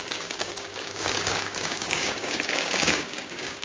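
Plastic mailer envelope crinkling and rustling as it is pulled open and handled, loudest about two to three seconds in.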